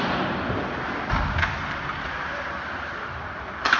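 Hockey game sounds in an echoing arena: sharp knocks from the play at the start, about one and a half seconds in, and near the end, over steady arena noise.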